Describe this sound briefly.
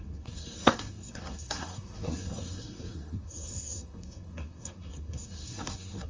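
A cat chewing small pieces of raw horse meat: faint, soft mouth sounds with scattered sharp clicks.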